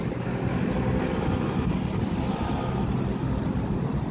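Road traffic: a motor vehicle's engine running close by, growing louder about half a second in and easing slightly near the end.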